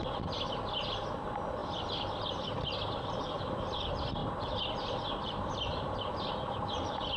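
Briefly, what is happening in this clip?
Outdoor ambience.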